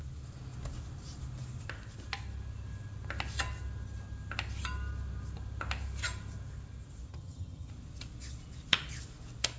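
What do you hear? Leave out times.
Hands rolling small pieces of soft bread dough into balls on a countertop: faint rubbing, with a few sharp taps and clicks against the counter scattered through.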